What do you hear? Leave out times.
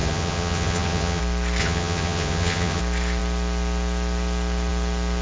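Steady electrical mains hum with a layer of hiss from the sound system, broken by a few faint, brief rustles.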